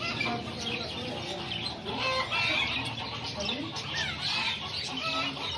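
Many caged birds calling at once: chickens clucking amid the dense chirping of budgerigars and other small cage birds.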